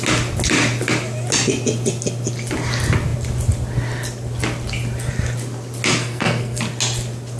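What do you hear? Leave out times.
Dog sniffing and licking at biscuits on a wooden floor: irregular short snuffles and small clicks, over a low steady hum.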